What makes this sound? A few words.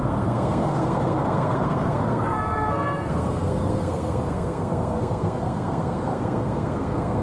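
police siren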